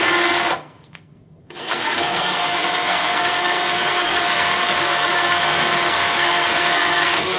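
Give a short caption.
Black & Decker cordless drill with a 5 mm wood bit boring the truck bolt holes through a glued-laminated wood longboard deck.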